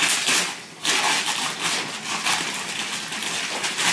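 Wrapping paper crinkling and tearing as a Rottweiler tugs it off a gift with its mouth: a few short sharp rustles at first, then steadier rustling.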